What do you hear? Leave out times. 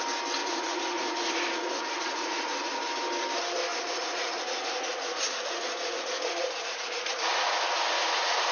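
Engine parts being worked on by hand: a brush scrubbing foamy cleaner on an aluminium engine cover, with small clicks and rubbing.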